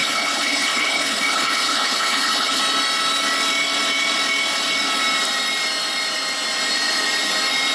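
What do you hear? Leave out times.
Electric meat grinder motor running steadily with a whine of several tones, grinding strips of fatty boneless chicken thigh through its finest plate.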